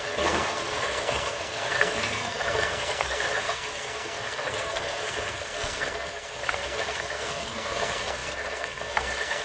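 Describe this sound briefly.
Electric sheep shears running steadily while cutting fleece: a constant mechanical hum that holds its pitch, with a few faint knocks.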